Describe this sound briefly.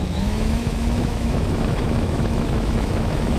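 3DR Solo quadcopter's motors and propellers running, heard from its onboard camera as a loud hum over rushing wind noise.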